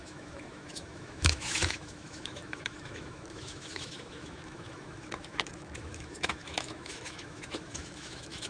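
Small taps, clicks and scrapes of hands handling cardboard pieces and a wooden craft stick on a table, with a louder double knock about a second in.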